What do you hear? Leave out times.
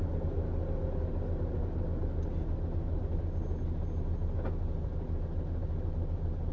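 MAN Lion's Coach diesel engine running with a steady low note.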